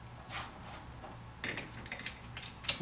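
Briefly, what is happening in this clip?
Metal dies being fitted into a hydraulic swaging tool's die head: a scatter of small metal clicks and taps.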